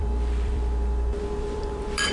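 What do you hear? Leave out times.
Steady low electrical hum of the room recording, with a few light clinks of a metal spoon against a ceramic cereal bowl and a couple of soft swishing sounds.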